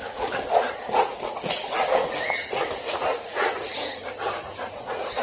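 A dog whining in short, repeated sounds, eager to be taken for a walk.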